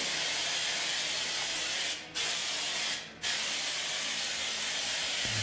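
Compressed-air spray gun hissing steadily as it sprays a second coat of LizardSkin sound-deadening coating, cutting out briefly twice, about two and three seconds in.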